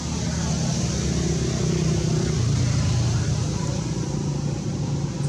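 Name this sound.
engine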